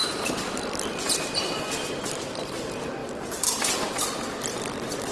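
Fencers' footwork on the piste: shoes tapping and squeaking through quick advances and retreats, with several sharp clicks among them.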